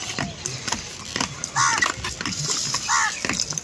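A few light clicks and taps from hands handling a small product box and cable, with a bird giving two short calls, about two seconds in and again about three seconds in.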